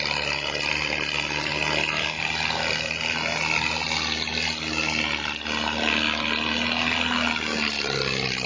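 Mahindra Arjun 555 DI tractor's diesel engine running under heavy load as it hauls a fully loaded soil trolley through soft sand. The engine note holds steady, then sags and picks up again about seven and a half seconds in.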